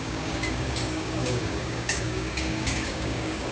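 About six light, sharp clicks at irregular intervals, from the small snap clips of clip-in hair extensions being handled at the head, over a low steady hum.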